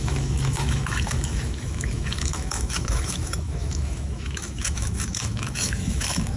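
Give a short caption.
Kitchen knife slicing through the flesh and skin of a large hybrid Mekong giant catfish on a wooden chopping block: irregular wet cutting and scraping, with a few sharper knocks.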